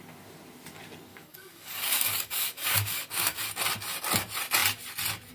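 A kitchen knife sawing back and forth through the crisp crust of a baked kefir sponge cake on a wooden board: quick rasping strokes, several a second, starting about one and a half seconds in.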